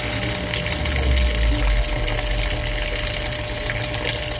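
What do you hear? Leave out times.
Top-loading washing machine filling.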